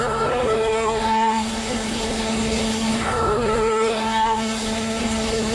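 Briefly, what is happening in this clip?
CNC milling spindle cutting aluminium with an end mill.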